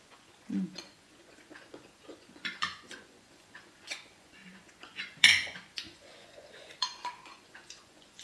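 Metal spoon clinking and scraping against a ceramic bowl and plate while eating meatballs, in scattered short clicks, with one louder sharp clink about halfway through.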